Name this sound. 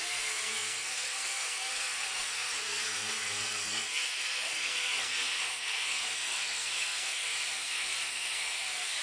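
angle grinder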